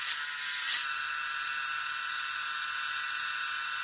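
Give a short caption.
Wood lathe running with a walnut vase blank spinning against the roller wheels of a steady rest: a steady machine whine with scattered sharp clicks.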